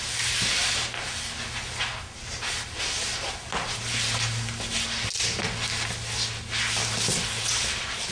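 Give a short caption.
Irregular scuffs, scrapes and soft knocks of a dancer's shoes, knees and lead-coated gloves moving on the floor, over a steady low hum.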